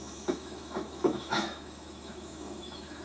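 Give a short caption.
Steady hiss of the recording's background noise.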